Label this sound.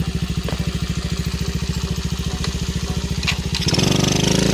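engine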